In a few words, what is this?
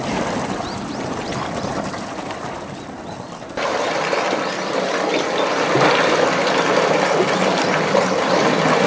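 splashing water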